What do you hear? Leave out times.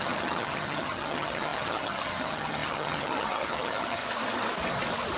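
Water gushing from a fountain in a steady, continuous rush with a trickling quality.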